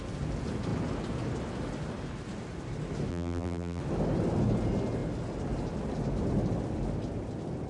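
Recorded thunderstorm: steady rain with long rolls of thunder, swelling about halfway through and again a little later, then fading out near the end.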